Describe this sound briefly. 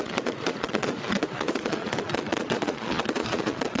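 Aerial fireworks display going off in a dense, unbroken barrage: many overlapping bangs and rapid crackling with no pause.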